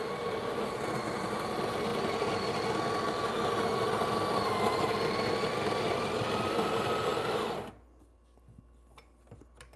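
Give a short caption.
Breville Barista Express's built-in conical burr grinder grinding an 18 g dose into the portafilter.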